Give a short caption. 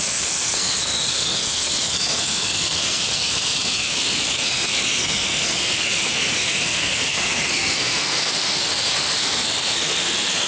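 Ground fireworks, Catherine wheels and spark fountains on a frame, firing with a loud continuous hiss.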